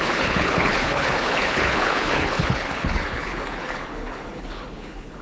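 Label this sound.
audience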